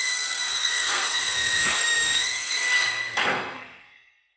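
Cordless saw cutting a galvanised steel drywall stud profile: a steady high motor whine over the rasp of the blade through the metal, fading out about two and a half seconds in.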